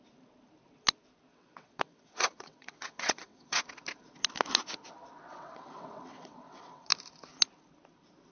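Irregular sharp clicks and crackles close to the microphone, coming thick and fast mid-way, then a soft rustle and two last clicks before it falls quiet.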